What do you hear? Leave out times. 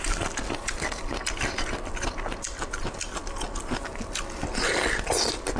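Close-up chewing of crisp bamboo shoot: a steady run of crunching clicks.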